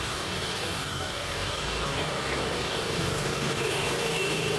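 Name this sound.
traffic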